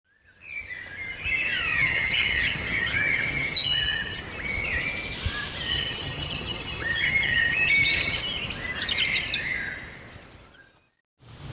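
Several small songbirds singing and chirping, with overlapping short whistles, trills and quick pitch slides. It fades in about half a second in and fades out near the end.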